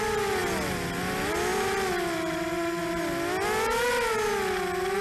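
ImmersionRC Vortex 250 Pro racing quadcopter's brushless motors and propellers whining loudly, heard from the onboard camera. The pitch drops about half a second in and again past the middle, then climbs, following the throttle.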